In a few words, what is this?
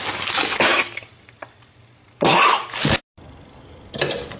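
salad greens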